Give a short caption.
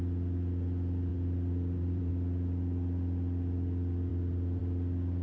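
1966 Mooney M20E's four-cylinder Lycoming engine and propeller droning steadily in the cabin in flight, a low, even hum at constant power.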